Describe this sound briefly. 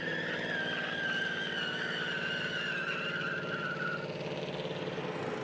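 Ford Crown Victoria's swapped-in 5.4-litre V8 revving up and running at a drag-strip launch.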